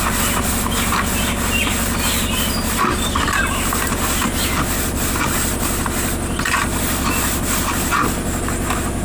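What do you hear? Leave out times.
Hands scrubbing and rinsing a metal bowl with water on a concrete slab: irregular scraping and rubbing, with light knocks of the bowl now and then.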